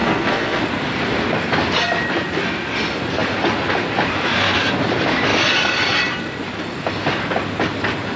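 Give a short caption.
Freight train of open-top hopper cars rolling past, the wheels clicking and clanking over the rail joints.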